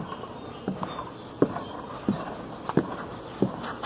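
Footsteps climbing deck stairs: about six even steps, roughly two-thirds of a second apart.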